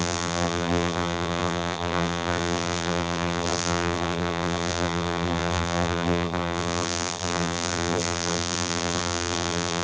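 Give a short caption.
Heavy rain falling steadily, with a dense spatter of close drop impacts on a nearby surface.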